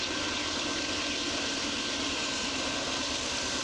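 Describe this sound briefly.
Canadian Pacific freight train approaching, with a steady rush of noise throughout.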